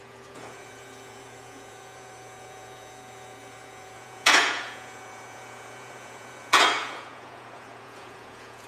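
Two loud, sharp knocks about two seconds apart, each ringing briefly as it dies away, over a steady background hum with a faint whine.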